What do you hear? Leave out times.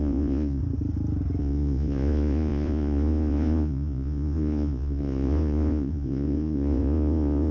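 Yamaha Raptor quad's single-cylinder four-stroke engine heard from on board at race pace, revving up and down with many short throttle-offs, while the quad clatters and scrapes over rough trail.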